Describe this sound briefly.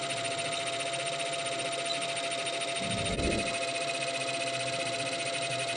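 VersaLaser engraver running while it engraves wood.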